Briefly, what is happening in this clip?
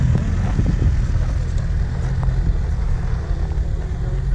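Lada Niva's engine running as the 4x4 drives over a gravel track.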